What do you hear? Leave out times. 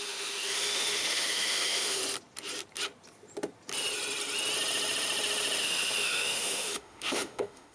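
Cordless driver running screws in to fix a plastic gate-latch body to a post.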